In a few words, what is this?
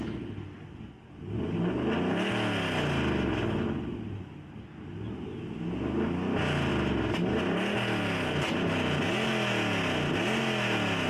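car engine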